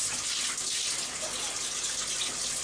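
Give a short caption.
A steady hiss, with faint brief crackles.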